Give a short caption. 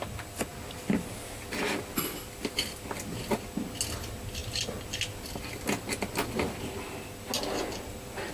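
Irregular small clicks and metallic clinks of handling.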